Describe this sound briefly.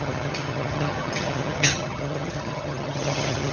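A steady low mechanical hum.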